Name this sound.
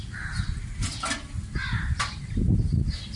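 outdoor noise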